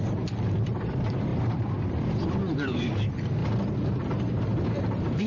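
Loud, steady low rumble of a car in motion, heard from inside the cabin.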